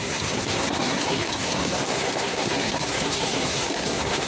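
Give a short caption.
Hailstorm: large hailstones, about golf-ball size, pelting down on the truck camper and the gravel around it. It is a steady, dense clatter of many small hits, like being pelted with rocks.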